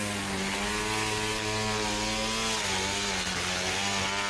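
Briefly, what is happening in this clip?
Parkside 20 V cordless lawnmower cutting tall grass.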